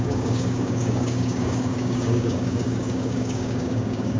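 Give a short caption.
Daewoo washing machine draining while water is supplied: a steady hum with running water going out through the drain hose. This is the check for a continuous-drain fault, where the machine drains as it fills.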